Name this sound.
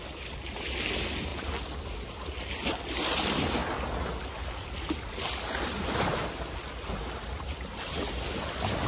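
waves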